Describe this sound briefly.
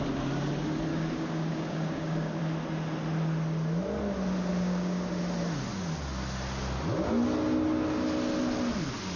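Yamaha WaveRunner personal watercraft engine running under way.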